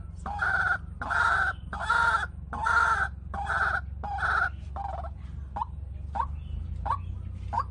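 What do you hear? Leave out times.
White-breasted waterhen (ruak-ruak) calling.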